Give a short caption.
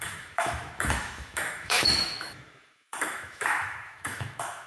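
Table tennis rally.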